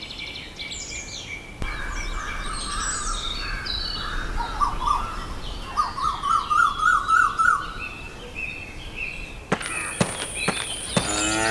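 Rural ambience of birds chirping and trilling, then a cow mooing once, one long call near the end.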